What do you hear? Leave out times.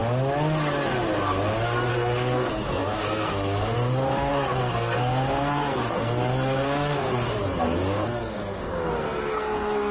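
Two-stroke petrol chainsaw cutting through wooden pallet crates, its engine revving up and dropping again and again as it bites into the wood.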